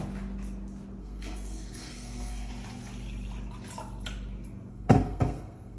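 A kitchen tap running into the sink for a couple of seconds, over a steady low hum, then two sharp knocks close together near the end, the loudest sounds, as cups are handled at the counter.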